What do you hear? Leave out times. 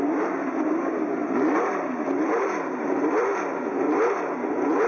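Ferrari 312 T4's flat-12 Formula 1 engine being warmed up from the cockpit.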